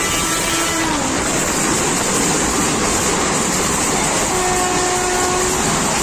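Passenger train running, a loud steady rush of rail and carriage noise. Near the end a horn sounds one steady note for about a second.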